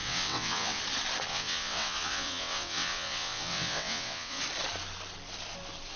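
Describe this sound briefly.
A plastic-gloved hand mixing pieces of snakehead fish with seasonings and sweet potato starch in a stainless steel bowl: a continuous wet rustling with many small clicks.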